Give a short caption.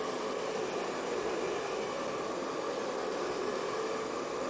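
Handheld hot-air dryer blowing steadily at close range, drying wet texture paste and watercolour on a wooden board.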